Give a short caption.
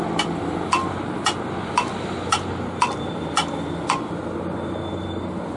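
Engine of a work vehicle running steadily, with faint repeated beeps, typical of harbour work machinery.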